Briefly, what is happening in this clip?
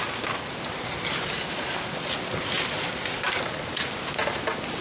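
Footsteps swishing through dry grass and weeds, with irregular light knocks and rattles from a wooden easel and a folding stool being carried.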